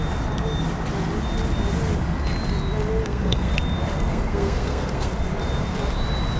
Soundscapes > Urban
20250312 JardinsMontbauV21 People Birds Chill
Birds, Chill, Jardins, Montbau, People